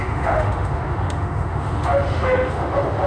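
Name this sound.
speech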